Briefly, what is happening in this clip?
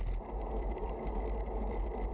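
Steady wind and road rumble picked up by an action camera mounted on a moving road bike, heaviest at the very bottom, with scattered small clicks and rattles from the bike going over the road surface.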